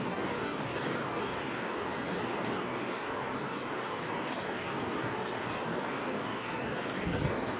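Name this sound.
background noise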